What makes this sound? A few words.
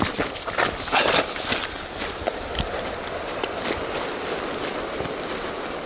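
footsteps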